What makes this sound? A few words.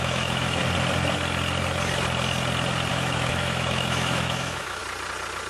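toy excavator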